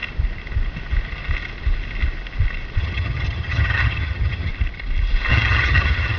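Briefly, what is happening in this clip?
Skis sliding over packed snow, with wind buffeting the microphone in uneven low gusts.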